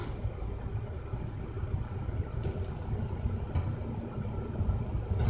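Steady low rumble of a vehicle engine idling, heard from inside the car's cabin.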